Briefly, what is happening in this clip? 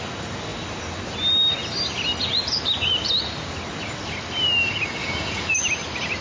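Birds singing.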